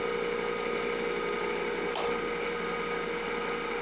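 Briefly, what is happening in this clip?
Steady electrical hum with a buzzy row of overtones from a running homemade SCR/SIDAC pulse-charging circuit dumping into a battery.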